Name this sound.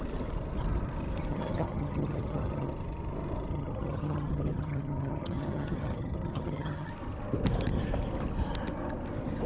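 boat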